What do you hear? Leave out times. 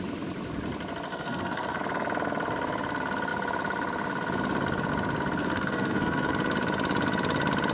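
The single-cylinder diesel engine of a two-wheel walking tractor, running steadily under load while it pulls a loaded trailer.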